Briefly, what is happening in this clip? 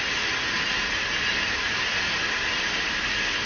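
Hexagonal wire netting machine running.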